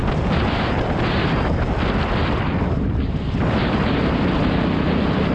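Dirt bike engine running at riding speed, heard from the bike itself and mixed with heavy wind buffeting on the microphone. The throttle eases off briefly a little past the middle, then picks back up.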